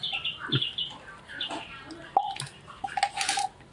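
Cleaver and metal tongs working a boiled pig lung on a wooden chopping board: scattered soft taps and knocks, with one sharp clack a little past halfway.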